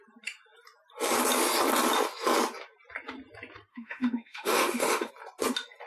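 A person slurping udon noodles and broth from a small bowl: one long, loud slurp about a second in, then shorter slurps near the end, with small mouth and chewing sounds between.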